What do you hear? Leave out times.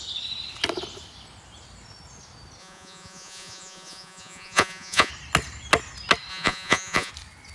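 Batoning wood with a bushcraft knife: a wooden baton strikes the knife's spine to drive it into a log, and the wood cracks and splinters.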